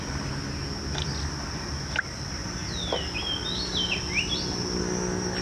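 A bird calling partway through with a short run of quick whistled notes that slide down and up, over a steady high insect buzz and a low steady background noise. A few light clicks come now and then.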